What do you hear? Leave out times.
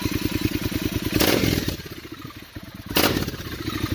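Triumph Bonneville T120 parallel-twin engine, just started, running through a handmade Scrambler 900-style twin upswept exhaust with fibreglass-packed silencers and heat-wrapped headers.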